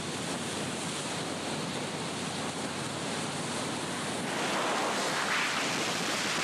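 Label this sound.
wind noise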